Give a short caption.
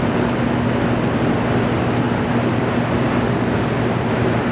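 Steady machinery hum of the Hoover Dam powerhouse's hydroelectric generators: a low, even tone under a constant rushing noise.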